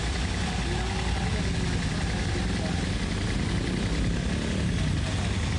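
Electric-motor-driven plunger pump of a high-pressure car-wash sprayer running steadily with a low hum while it shoots a long water jet through the spray gun.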